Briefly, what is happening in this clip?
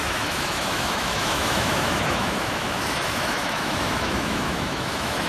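Sea waves washing onto the beach in a continuous rush of surf, with some wind buffeting the microphone.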